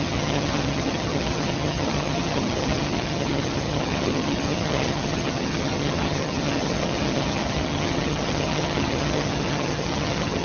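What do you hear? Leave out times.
Grain cleaning and sieving machine running: a loud, steady rushing noise with a constant hum underneath.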